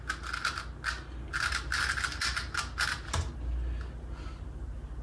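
Plastic puzzle cube being turned rapidly by hand in a speedsolve: quick clicks and clacks of the layers snapping round, stopping about three and a half seconds in.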